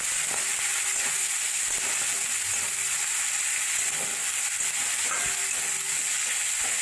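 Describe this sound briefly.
Sliced onions sizzling steadily in hot oil in a kadai, stirred and scraped around the pan with a metal spatula.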